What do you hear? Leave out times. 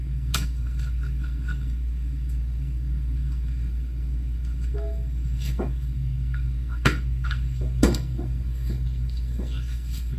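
Scattered sharp clicks and taps of plastic as a router's circuit board and antenna wires are handled and pressed back into its plastic case, over a steady low hum.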